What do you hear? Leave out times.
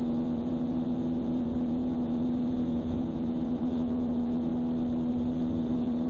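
Light airplane's engine and propeller running steadily in cruise, one unchanging drone, with wind rushing past the airframe.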